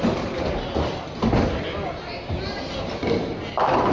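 Bowling alley ambience: overlapping background chatter with several separate thuds of bowling balls and pins, the loudest a sharp crash just before the end.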